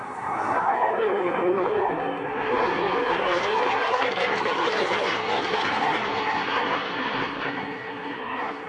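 Jet noise from a Eurofighter Typhoon's twin Eurojet EJ200 turbofans as the jet flies its display. The noise swells about half a second in and then holds loud and steady, with a faint steady tone running through it.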